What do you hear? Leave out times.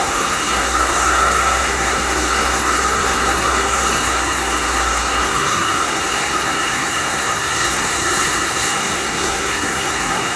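DPM CNC bed mill running, with a steady mechanical whir and hiss from the spindle and drive.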